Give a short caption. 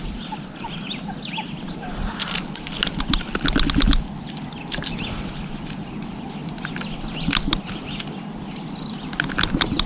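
Water sloshing and splashing around a kayak, with scattered clicks and knocks from handling a caught peacock bass and its lure.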